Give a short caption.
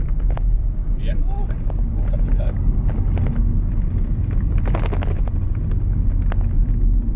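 Steady low rumble of a car's tyres and engine heard from inside the cabin while cruising at highway speed on a bridge.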